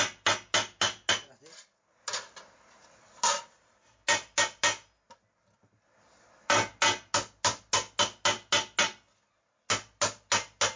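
A mallet beating the edge of a thin metal sheet over a wooden beam, folding a seam flange, in quick runs of sharp ringing strikes about three a second, broken by short pauses.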